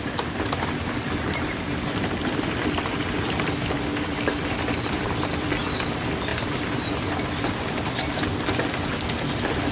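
Steady rain falling on a wooden deck, a constant hiss of rainfall with many small, sharp drop ticks scattered through it.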